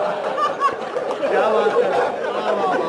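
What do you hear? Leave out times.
Speech and chatter: a man's amplified voice in a large hall with listeners talking and laughing at a joke.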